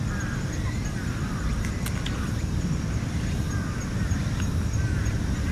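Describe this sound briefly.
Four-week-old red Shiba Inu puppies making many short squeaks while nursing, over a steady low rumble.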